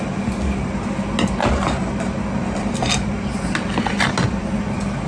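Dishes clinking and tapping on a glass tabletop: several short, sharp clinks, two close together about one and a half seconds in and a quick cluster near four seconds in, over a steady low hum.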